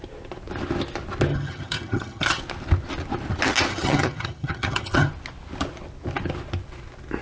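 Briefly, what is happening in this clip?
Cardboard shipping box being cut open with a utility knife and unpacked.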